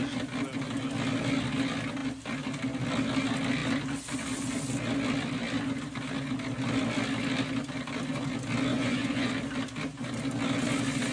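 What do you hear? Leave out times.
Portable cement mixer running, its motor humming steadily while the turning drum tumbles a batch of wet bagged concrete.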